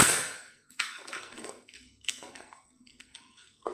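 A Beyblade ripped from its ripcord launcher, a loud sudden zip and clack at the start, then the top spinning on a cardboard stadium floor with scattered light clicks and scrapes and a faint steady hum.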